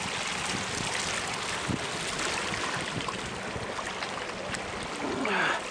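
Steady wash of sea water on a lava-rock shore, with a few soft knocks.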